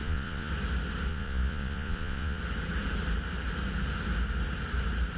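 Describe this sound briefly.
Tanarg air trike's engine and pusher propeller running steadily in cruise flight.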